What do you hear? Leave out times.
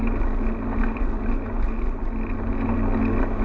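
Steady, loud wind rumble on a handlebar-mounted camera's microphone, mixed with the rolling noise of a mountain bike moving over hard-packed beach sand, with a constant low hum underneath.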